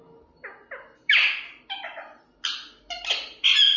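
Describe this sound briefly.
Pet parrot squawking: a string of about a dozen short, harsh calls.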